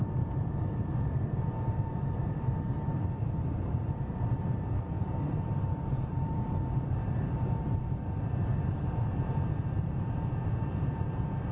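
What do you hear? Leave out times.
Rolls-Royce Trent XWB-97 engines of an Airbus A350-1000, heard from inside the cabin as the aircraft rolls along the ground: a steady low rumble with a constant high fan whine that holds its pitch.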